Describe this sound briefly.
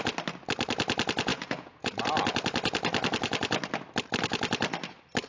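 Paintball marker firing long, rapid strings of shots, with a few brief breaks.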